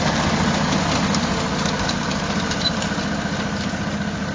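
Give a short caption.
Small engine of a ride-on 1/8-scale model locomotive running steadily as its freight train rolls past.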